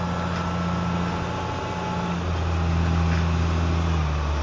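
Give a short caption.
Large forklift's engine running, its speed stepping up and down.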